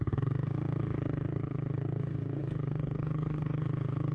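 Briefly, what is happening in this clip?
Small motorcycle engine running steadily as the bike rides along a rough dirt track.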